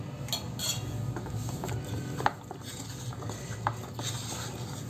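Hands mixing a crumbly pearl-millet, green-gram and jaggery mixture with ghee in a bowl, with a few sharp clinks and knocks against the bowl.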